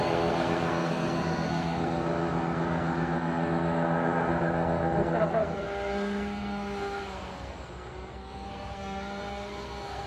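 Motor and propeller of a radio-controlled paramotor model running steadily at power, a buzzing tone with many overtones. About five and a half seconds in it changes pitch and grows quieter, then louder again near the end as the model flies.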